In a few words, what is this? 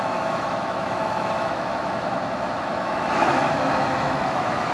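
motor grader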